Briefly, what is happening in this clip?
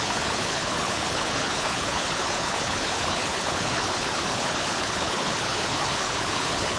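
Steady rush of flowing river water: an even hiss with no distinct splashes or clicks.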